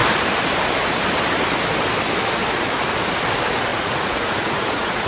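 Steady rush of a waterfall and its stream, running in heavy flow after recent heavy rain.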